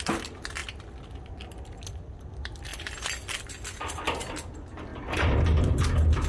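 Keys jangling on a keyring, with small metallic clicks, as a key is fitted into a gate's lever lock. About a second and a half before the end, a louder low rumble with clattering sets in.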